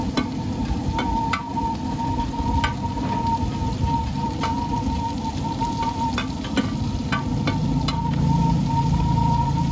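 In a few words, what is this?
stir-frying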